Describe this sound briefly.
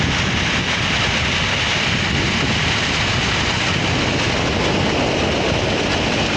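Engines of a procession of vintage tractors running past one after another, blending into a steady low drone that swells slightly as each passes, with wind buffeting the microphone.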